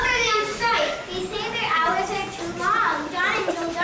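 Several young girls' voices from the stage, overlapping.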